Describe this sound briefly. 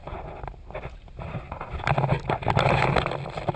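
Plastic sheeting on a crawlspace floor crinkling and scraping under someone crawling over it.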